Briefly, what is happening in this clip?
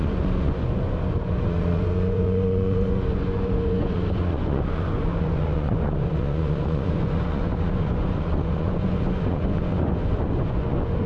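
Benelli TNT 302S parallel-twin engine running through an aftermarket R9 exhaust while the bike is ridden at a steady speed.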